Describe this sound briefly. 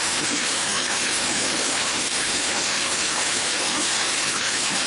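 Waterfall: a steady rushing hiss of falling water, bright and even, with little deep rumble.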